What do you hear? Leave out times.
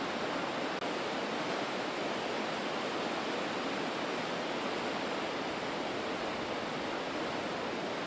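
River in flood: fast, churning floodwater rushing in a steady, loud roar.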